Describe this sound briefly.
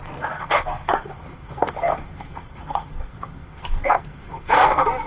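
Trading card packaging being opened by hand: short bursts of crinkling wrapper and cardboard rustling, with scattered taps and clicks.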